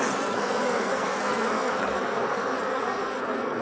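Honey bees buzzing steadily around an opened hive as a brood frame is lifted out. The colony is stirred up and defensive, which the beekeeper takes as a usual sign that it has no queen.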